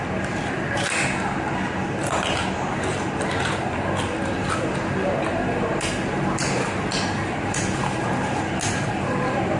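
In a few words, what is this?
chewing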